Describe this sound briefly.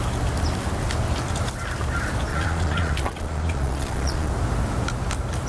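Outdoor background with a steady low rumble, scattered faint clicks and a few short, high chirps.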